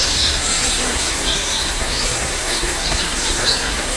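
Small birds chirping repeatedly in short calls over a steady low outdoor rumble.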